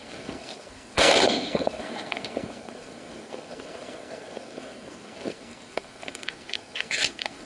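A single shotgun shot about a second in, its report fading over about half a second. Near the end comes a quick run of clicks and knocks, the loudest a sharp snap.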